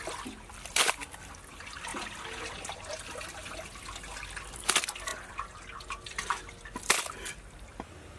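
Water trickling and splashing as handfuls of raw chicken pieces are lifted from a large metal pot of wash water and drained back into it. There are three louder splashes: about half a second in, just past halfway, and near the end.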